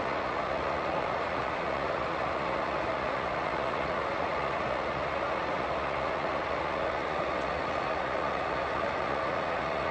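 Cabin noise of a Bombardier Dash 8-Q400 on the ground: its Pratt & Whitney PW150A turboprop engines and propellers running with a steady drone, heard from inside beside the engine.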